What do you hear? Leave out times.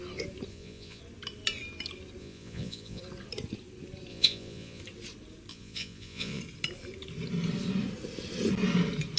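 Metal spoon clinking and scraping in a ceramic bowl of soup broth.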